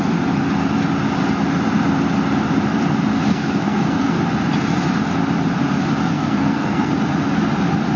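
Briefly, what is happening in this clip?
Diesel engine of heavy road-building machinery running steadily.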